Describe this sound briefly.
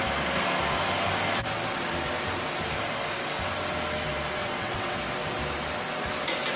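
Chopped mushrooms and peppers sizzling steadily in a sauté pan over a gas burner, with a wooden spatula stirring them.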